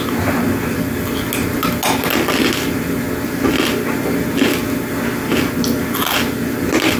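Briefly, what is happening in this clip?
Soft edible clay being chewed close to the microphone.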